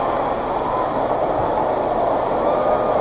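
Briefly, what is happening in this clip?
Large live audience laughing at a punchline, a diffuse crowd sound that slowly dies away.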